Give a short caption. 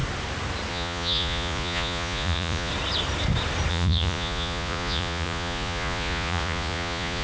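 Small birds chirping intermittently in high short calls over a steady low outdoor rumble.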